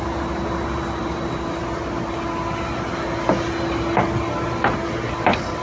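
Footsteps on concrete steps: five sharp steps at a walking pace, starting a little past halfway, over a steady low hum.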